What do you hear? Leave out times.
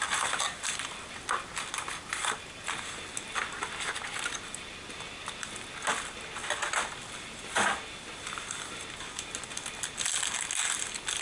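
Clear plastic wrap of a trading card pack crinkling as it is pulled off, and a stack of baseball cards being flipped and slid through the hands.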